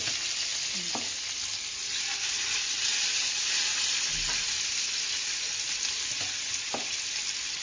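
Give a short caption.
Fish steaks rubbed with turmeric and salt, shallow-frying in hot oil in a frying pan.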